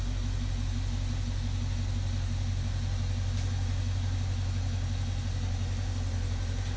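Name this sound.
car engine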